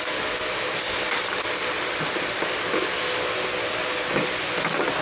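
Softened glue cracking as the lens of a Ford Transit 250 headlight assembly is pried away from its housing: scattered sharp clicks and crackles over a steady hiss. The cracking is the sign that the glue seam is coming apart.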